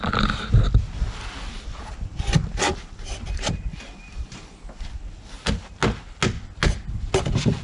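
Wooden knocks as a sawn timber knee brace is shifted and set against the post and beam of a timber frame: scattered knocks, then a run of sharper ones in the second half.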